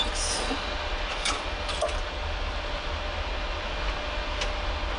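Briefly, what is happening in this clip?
Steady hum and hiss of a parked Boeing 737 flight deck's air systems, with about half a dozen sharp clicks and taps of cockpit controls and handling spread through it.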